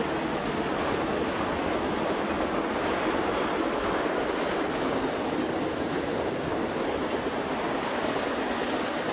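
Trailer-on-flatcar cars of a BNSF intermodal freight train rolling past, a steady loud rumble of steel wheels on rail.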